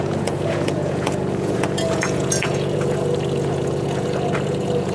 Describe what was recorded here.
Sounds of Aid Station at the Zumbro Ultra Marathon. The Zumbro Ultra Marathon is a 100 mile, 50 mile, 34 mile, and 17 mile trail race held every year at the Zumbro River Bottoms Management area. Recorded with a Zoom H5